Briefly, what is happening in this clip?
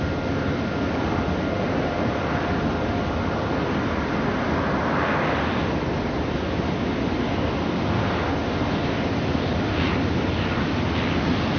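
Passenger ferry underway: a steady drone of its engines mixed with the rush of water churning in its wake.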